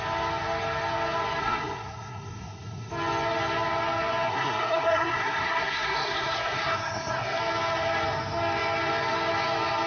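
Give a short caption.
A freight locomotive's multi-note air horn sounds a short blast.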